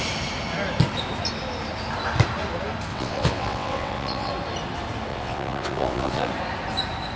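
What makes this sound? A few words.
ball bounce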